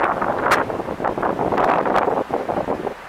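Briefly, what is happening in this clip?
Wind buffeting the camera's microphone in uneven gusts, with scattered clicks.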